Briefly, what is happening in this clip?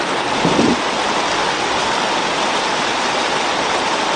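Shallow stream rushing and splashing over rocks in a steady, loud flow, with a few brief knocks.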